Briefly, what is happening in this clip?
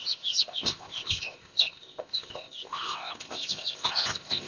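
A brood of about eleven newly hatched chicks peeping without pause.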